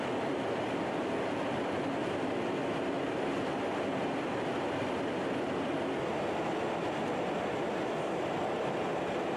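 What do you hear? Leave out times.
Steady drone of a military transport aircraft in flight, heard from inside, with a steady whine over the engine and airflow noise.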